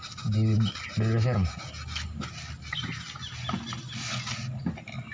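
Hand sanding of a steel hydraulic cylinder part with sandpaper to smooth off burrs: an irregular scratchy rubbing. Two short voice sounds come about half a second in.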